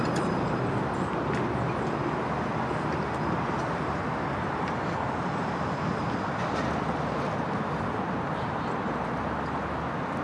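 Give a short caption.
Street traffic noise as a tram rolls in along the rails and pulls up at a stop.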